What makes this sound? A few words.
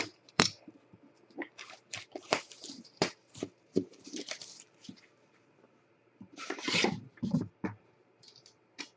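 shrink wrap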